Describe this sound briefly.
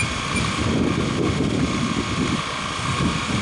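Corded electric drill running steadily as it bores into a timber beam, its motor giving a constant whine, with wind buffeting the microphone in gusts.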